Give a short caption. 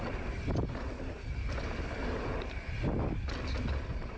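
Wind rushing over an action camera's microphone as a mountain bike runs down a dirt jump trail, its tyres rolling and the bike rattling, with several thumps from bumps and landings.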